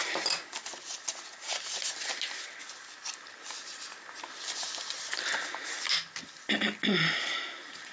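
Paper and card rustling and scraping as they are handled, with short clicks of metal binder clips being opened and clipped onto the card. The handling is loudest about six and a half seconds in.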